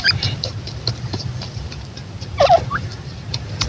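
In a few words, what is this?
francolin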